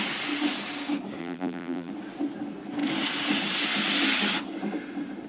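Long hissing breaths drawn through a gas-and-air (nitrous oxide) mouthpiece during a labour contraction, three in all, the last one short near the end, over a low steady hum.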